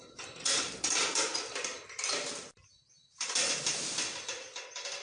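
Rustling and crinkling of a plastic sack of mustard seed as it is hooked onto a hanging dial spring scale and lifted, in a run of short scrapes and knocks. The noise breaks off for a moment about two and a half seconds in, then goes on.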